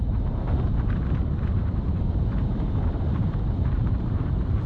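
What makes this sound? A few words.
wind noise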